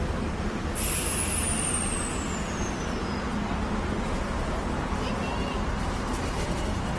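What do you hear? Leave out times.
Busy railway station ambience: a steady low rumble and noise.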